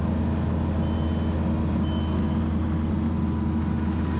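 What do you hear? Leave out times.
Kubota compact track loader's diesel engine running steadily, with its reversing alarm beeping in short runs of two or three beeps several times.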